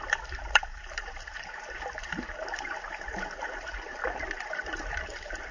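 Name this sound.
water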